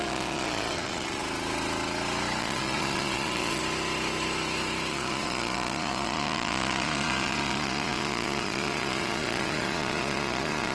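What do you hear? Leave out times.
Barreto 912 walk-behind trencher's gasoline engine running steadily while the digging chain works.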